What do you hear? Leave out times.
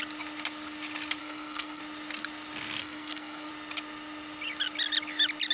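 Small paint roller spreading wood glue over thin wooden lamination strips, heard as several bursts of rapid crackling clicks as it rolls back and forth. A faint steady hum runs underneath.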